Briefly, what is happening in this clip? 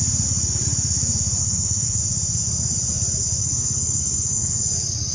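Steady high-pitched insect chorus, shifting slightly in pitch a few times, over a low steady rumble.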